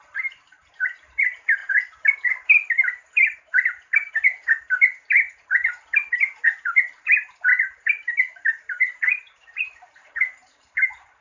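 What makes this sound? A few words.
bulbul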